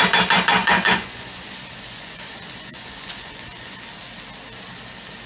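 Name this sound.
frying pan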